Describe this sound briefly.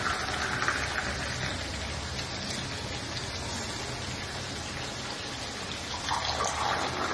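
Hot black tea poured from a plastic saucepan into glass tea cups, two pours.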